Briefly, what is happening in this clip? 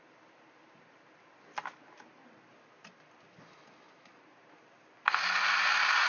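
Traxxas Velineon VXL-3s ESC and motor on a 3S LiPo, the ESC melting down.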